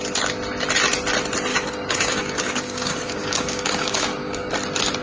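Plastic packet of maida (flour) crinkling and rustling in the hands as the flour is shaken out of it into a steel bowl, with a louder rustle near the end.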